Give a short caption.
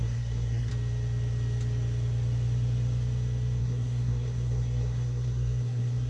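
Truck engine running steadily to drive the boom truck's hydraulic PTO pump, heard from inside the crane cab as a low hum with a faint steady whine.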